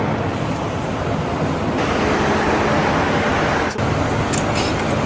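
Steady rushing air noise of a running fan with a low steady hum, with a few light clicks and handling sounds near the end.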